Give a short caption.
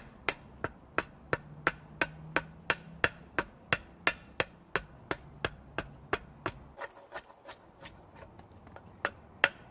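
A blade being batoned down into a green-wood stick to split away wood and flatten it.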